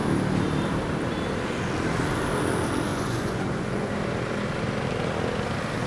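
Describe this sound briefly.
Car driving on a wet town road, heard from inside the cabin.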